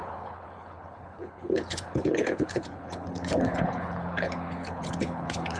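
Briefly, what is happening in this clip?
A freshly caught sheepshead being held and handled on a hard plastic fish-measuring board.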